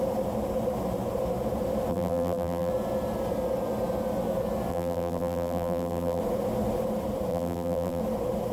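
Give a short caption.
Air rushing over the canopy inside the cockpit of a DG1000 two-seat glider in flight.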